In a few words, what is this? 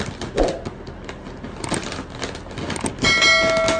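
chip bag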